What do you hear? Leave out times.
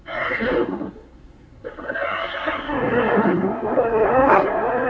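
Wavering, whinny-like vocal sounds.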